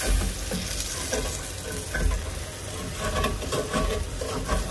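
Wooden spatula stirring chicken broth in a stainless steel skillet while the broth simmers and sizzles, deglazing the pan and lifting the browned fond as the liquid reduces.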